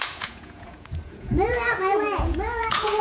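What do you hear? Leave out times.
Toy foam-dart blaster firing.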